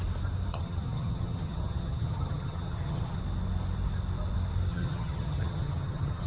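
Steady high-pitched insect drone over a low steady hum, with a few faint clicks.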